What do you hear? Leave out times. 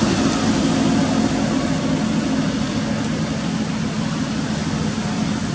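Motor vehicle traffic: steady engine and tyre noise from passing cars.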